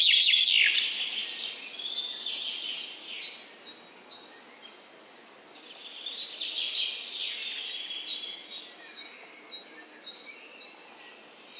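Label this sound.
frying food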